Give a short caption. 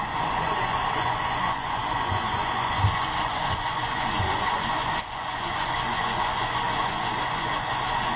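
Steady diesel engine drone from the sound decoders of HO-scale model diesel locomotives idling on the layout, played through their small speakers, with a few faint clicks.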